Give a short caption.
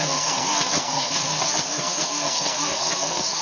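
Petrol string trimmer running at high speed, its nylon line cutting through overgrown grass and weeds. The engine note is steady and wavers slightly in pitch.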